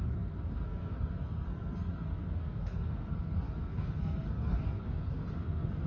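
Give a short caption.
Inside an MBTA Green Line light rail car running along the track: a steady rumble of wheels on rail with a faint whine that slides in pitch.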